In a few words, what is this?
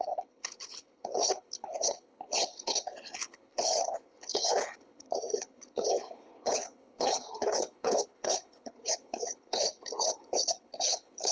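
spatula scraping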